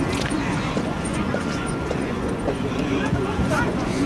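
Open-air ambience at a football pitch: scattered, faint shouts and calls from players and spectators over a steady background, with a few light knocks.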